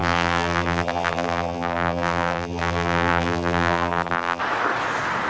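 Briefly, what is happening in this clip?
Ice hockey skates carving and scraping the ice in a steady hiss, with occasional sharp clacks of sticks and puck, over a low steady hum.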